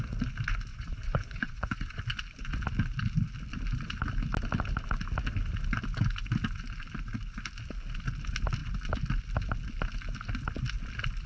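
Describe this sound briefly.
Underwater sound picked up by a camera held underwater: a muffled, uneven rumble of moving water with frequent sharp clicks and knocks.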